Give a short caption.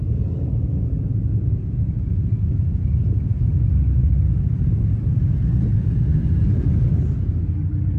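Car exhausts rumbling at close range, a steady low engine sound.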